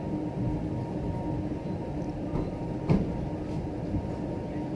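Inside a new Chinese-built sleeper train carriage as it pulls out of the station: a steady running rumble with a faint even hum, and one sharp knock about three seconds in.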